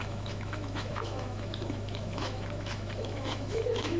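A person chewing a mouthful of soft layered herring, beetroot and potato salad close to a clip-on microphone: faint, scattered wet mouth clicks. A steady low hum runs underneath.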